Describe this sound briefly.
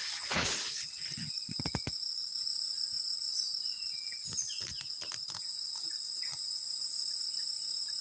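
Steady high-pitched insect chorus at two pitches, with scattered short chirps of wild songbirds.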